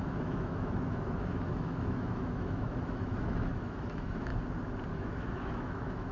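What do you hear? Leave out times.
Steady road noise from inside a moving car: tyre and engine rumble, with a few faint ticks.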